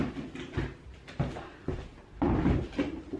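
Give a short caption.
Broom sweeping a tiled floor.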